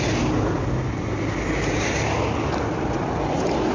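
Street traffic noise: car engines running and tyres on the road, with wind rushing over the microphone.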